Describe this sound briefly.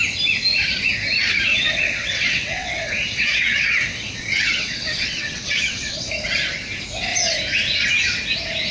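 Morning chorus of many small birds chirping and twittering.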